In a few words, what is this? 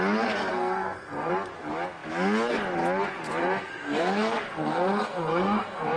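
snowmobile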